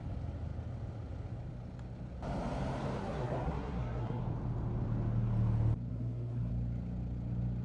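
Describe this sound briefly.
Roadworks and street traffic: motor vehicle and construction machinery engines running.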